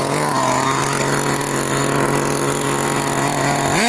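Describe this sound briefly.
A nitro RC buggy's small glow engine idles steadily.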